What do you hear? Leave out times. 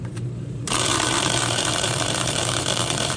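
Caster wheel, bearing team logos and mounted in a metal caster bracket, whirring on its axle after a hand spin.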